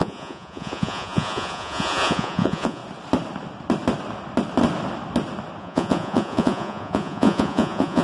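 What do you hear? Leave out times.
Fireworks going off.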